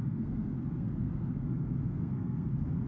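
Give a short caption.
Jet airliner cabin noise at cruise: a steady, even low rumble of engines and airflow, with no change in level throughout.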